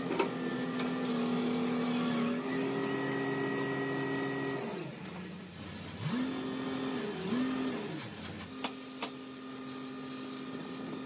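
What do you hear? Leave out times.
Oxy-fuel cutting torch hissing as it cuts the steel of a crane boom, with scattered crackles.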